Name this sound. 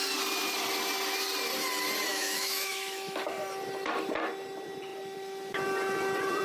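power tool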